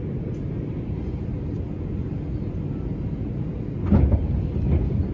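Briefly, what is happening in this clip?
New York City subway train heard from inside the car, running along the rails as it pulls out of an elevated station.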